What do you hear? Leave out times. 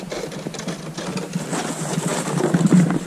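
Footsteps crunching through packed snow: a run of many small, irregular crunches.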